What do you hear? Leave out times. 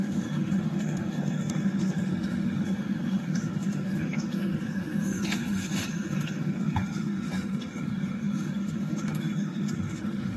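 Reef aquarium's water circulation: a steady low pump hum with water trickling and dripping.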